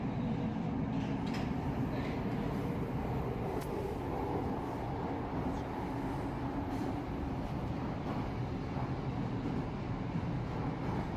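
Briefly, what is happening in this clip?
Moskva-2020 (81-775/776/777) metro train running between stations, heard from inside the carriage: a loud, steady low rumble of wheels and running gear with a few faint clicks.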